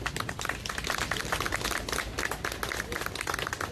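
A small crowd clapping: many separate hand claps, quick and irregular, with individual claps distinct rather than blended into a wash.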